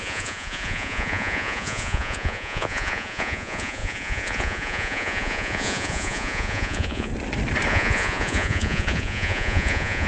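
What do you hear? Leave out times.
Wind rushing over the microphone and mountain bike tyres rolling fast over loose dirt and rocks on a singletrack descent, with scattered rattling knocks from the bike.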